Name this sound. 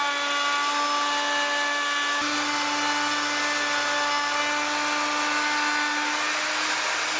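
router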